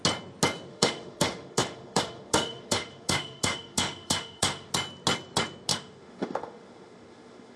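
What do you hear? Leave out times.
Hammer striking a strip of sheet metal clamped in a vise, bending it a little at a time toward a 90-degree angle.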